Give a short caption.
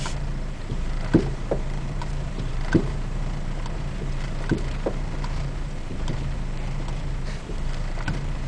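Clunks from the front driver-side suspension of an Acura RSX Type-S as the steering wheel is turned, a sign of a fault in the front suspension.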